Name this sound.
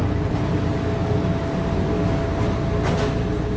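metro train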